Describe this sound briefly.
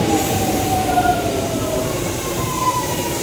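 Kintetsu electric train braking to a stop.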